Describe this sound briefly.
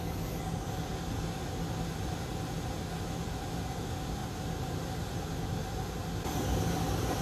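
Bench fume extractor fan running steadily: an even whir with a faint low hum.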